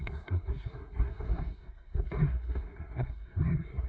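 Footsteps and gear knocks picked up by a body-worn camera as the airsoft player moves: irregular dull thumps and a few sharp clicks over a constant low noise of clothing and equipment rubbing near the microphone.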